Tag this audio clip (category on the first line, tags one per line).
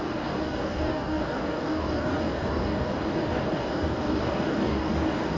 Soundscapes > Urban
tram
vehicle